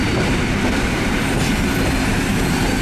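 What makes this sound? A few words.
electric train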